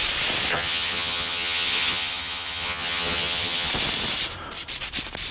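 Air rushing out of a pressurised truck tire through an open nail hole just after the nail is pulled: a steady hiss that cuts off suddenly about four seconds in, followed by a few light clicks.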